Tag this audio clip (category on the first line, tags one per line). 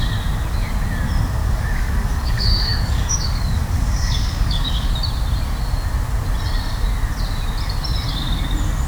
Soundscapes > Nature
meadow
nature
phenological-recording
alice-holt-forest